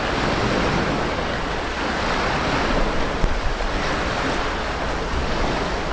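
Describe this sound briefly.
Small sea waves washing against the shore in a steady rushing wash that swells and fades.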